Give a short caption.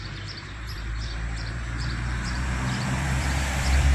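Outdoor ambience of small birds chirping again and again.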